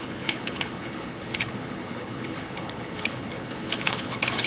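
Small clicks and taps of bolts and T-nuts being handled and threaded by hand against a plywood firewall. The clicks come irregularly, with a quick cluster near the end.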